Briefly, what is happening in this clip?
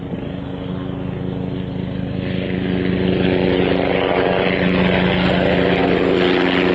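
Bundeswehr Eurocopter Tiger attack helicopter flying low past.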